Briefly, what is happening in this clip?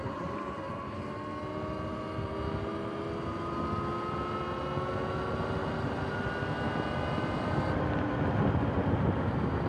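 Sur-Ron X electric dirt bike riding, its motor and freshly replaced chain and sprocket giving a whine.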